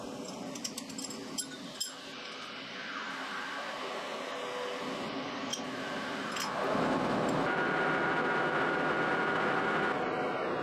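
Sharp metallic clinks as a steel splined shaft is handled into a lathe's three-jaw chuck. A steady whirring hiss then builds and grows louder for a couple of seconds, with a faint whistle, and cuts off suddenly near the end.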